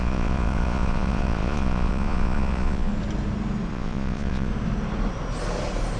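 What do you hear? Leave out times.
Truck engine running at low speed, heard from inside the cab as the lorry rolls slowly.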